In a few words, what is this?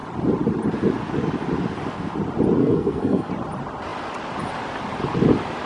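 wind noise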